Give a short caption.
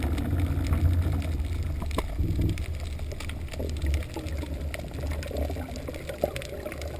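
Underwater ambience picked up by a camera in a waterproof housing: a steady low rumble of water with scattered faint clicks.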